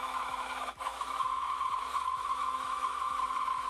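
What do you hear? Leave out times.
Cordless drill spinning a mini high-speed-steel circular saw blade on a mandrel, cutting into a thin wooden strip.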